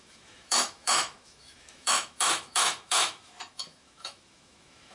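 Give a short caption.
Hammer blows on a steel punch set against the pins of a push-mower flywheel held in a bench vise. Scattered light taps.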